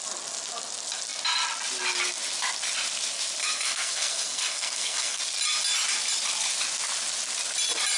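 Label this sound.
sizzling food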